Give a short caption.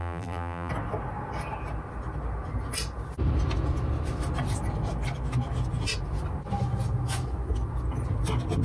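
Handling noise from taking apart an angle grinder: scattered clicks and light knocks of metal and plastic parts, with rubbing as the gear head and housing are gripped and worked apart by hand.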